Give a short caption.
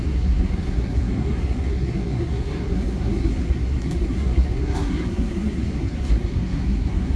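Airliner cabin noise while taxiing.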